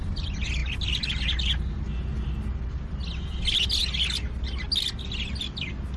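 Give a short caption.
Many birds chirping, trilling and squawking, from a recorded birdsong track, over a steady low rumble.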